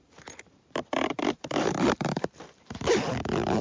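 Zipper on a nylon backpack being pulled in several rasping strokes, starting about a second in and cutting off suddenly at the end.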